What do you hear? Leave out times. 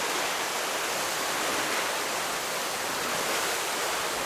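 A dense shoal of tra catfish (pangasius) in a feeding frenzy, thrashing and splashing at the pond surface as feed is poured in: a loud, steady rush of churning water.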